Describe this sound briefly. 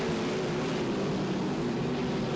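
Sprintcars' V8 engines racing flat out on a dirt oval, a loud continuous engine sound with a pitch that keeps wavering up and down as the cars lift and accelerate through the turns.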